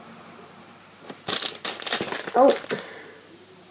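Clear plastic packet of a rubber stamp crinkling in the hands as it is turned over: a run of crackles from about one and a half seconds in to about three seconds in.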